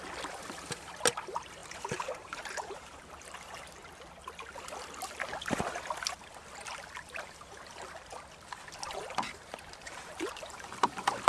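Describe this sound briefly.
Small waves lapping and splashing irregularly against the shore, with scattered sharp crackles from a wood campfire.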